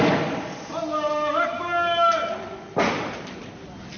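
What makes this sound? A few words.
tear gas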